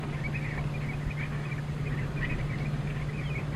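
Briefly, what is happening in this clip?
A feeding flock of common redshanks giving many short, soft calls, scattered and overlapping throughout, over a steady low hum.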